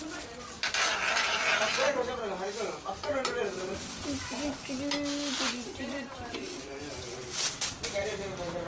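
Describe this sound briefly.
A utensil stirring and scraping in a metal wok of sweet and sour sauce.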